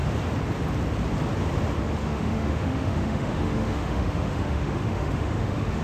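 Floodwater rushing steadily down a swollen river running high after heavy storms, a constant even rush of fast water.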